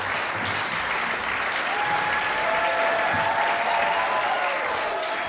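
Audience applauding, with a few held voice-like calls rising over the clapping about one and a half seconds in.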